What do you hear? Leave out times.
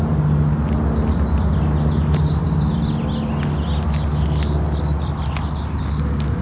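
A steady low machine hum.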